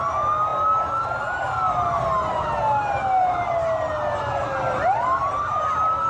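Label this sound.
siren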